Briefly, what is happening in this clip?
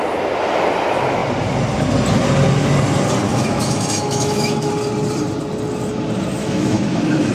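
A Zentralbahn electric train passing at speed with a dense rumble of wheels on rail. After a cut, an electric multiple unit's traction equipment whines in several steady tones.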